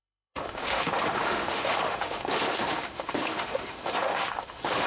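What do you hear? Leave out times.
A horse grazing close by, with irregular crunching and rustling as it picks at the ground and chews.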